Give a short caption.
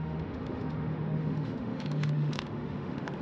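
Steady low mechanical hum, like an idling vehicle or a running machine, under an even outdoor background noise.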